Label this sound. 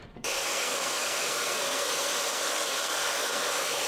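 hair dryer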